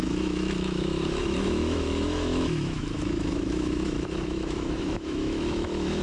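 Dirt bike engine running as it is ridden over a rough gravel track, the note wavering with the throttle and shifting about two and a half seconds in. The loud engine note drops away near the end.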